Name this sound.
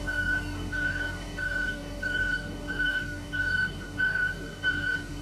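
road roller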